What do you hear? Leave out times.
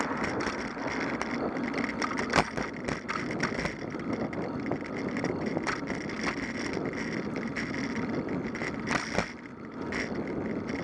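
Wind on the microphone and tyre rumble from a bicycle riding along an asphalt street, picked up by a camera mounted on the bike. A few sharp knocks and rattles from bumps break the steady noise.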